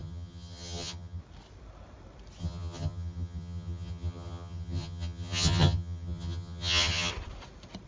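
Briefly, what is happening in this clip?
Paper and card packaging being handled: rustling and scraping of the printed booklet and papers, in a string of short swishes.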